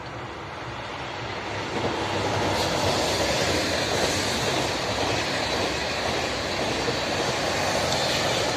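Double-deck TGV high-speed train passing, a rushing rolling noise of wheels on rail that swells about one and a half seconds in, holds steady as the carriages go by, and begins to fade near the end.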